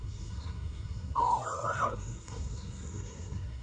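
A baby macaque gives one short, wavering whimper call, falling in pitch, about a second in.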